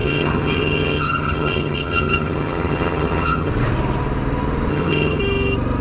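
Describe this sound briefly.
Royal Enfield Standard 350's single-cylinder engine accelerating again and again while riding, pulling cleanly with no misfire, which the rider puts down to a new fuel tank and fuel pump. Over the riding noise, vehicle horns honk in several long, steady blasts.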